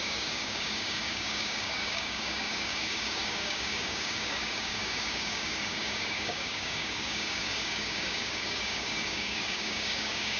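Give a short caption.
Steady whining roar of a parked jet airliner's engines running, with a constant high whine over the rumble.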